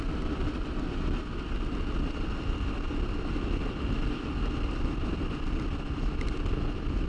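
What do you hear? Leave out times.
Motorcycle cruising at a steady speed: a constant rush of wind and road noise over a faint engine drone that eases slightly lower in pitch.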